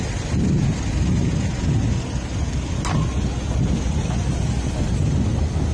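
Wind buffeting the microphone outdoors, an uneven low rumble in gusts, with one sharp click about three seconds in.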